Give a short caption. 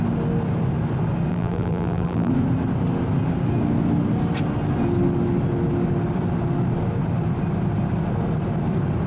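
Steady cabin roar of a Boeing 747-400 in cruise, heard inside the economy cabin: engine and airflow noise, deep and unbroken.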